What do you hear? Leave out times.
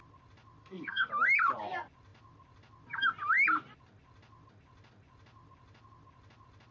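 Black-naped oriole (kepodang) calling.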